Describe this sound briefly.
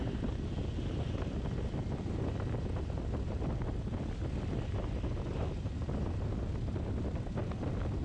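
Steady, loud wind noise on a camera microphone mounted on a Cessna light aircraft's tail, over the drone of the plane's engine and propeller.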